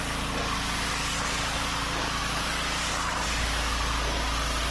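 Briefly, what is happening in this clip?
Pressure washer running steadily, its high-pressure spray hissing against a vinyl fence panel over a low engine hum.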